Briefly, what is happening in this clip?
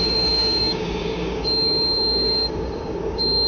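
An electric cooktop humming steadily under a pot of ramen, with occasional small pops from the broth.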